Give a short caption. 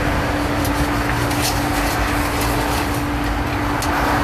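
Metal ladle stirring liquid in a steel wok, with occasional clicks and scrapes of the ladle against the pan over a steady hiss and a low hum. The stirring dissolves palm sugar and white sugar into tamarind water.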